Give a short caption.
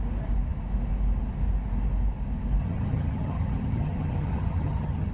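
Car engine idling, a steady low rumble with no revving.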